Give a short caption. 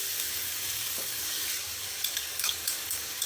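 Curry paste sizzling steadily in a frying pan.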